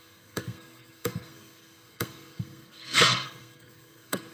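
Computer mouse clicking: short sharp single and double clicks spaced irregularly, half a second to a second apart. About three seconds in there is a brief soft rush of noise, and a faint steady hum lies underneath.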